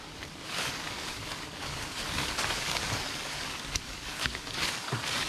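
Dense leafy branches rustling and scraping as a hand pushes through them, with a few sharp twig cracks about four to five seconds in.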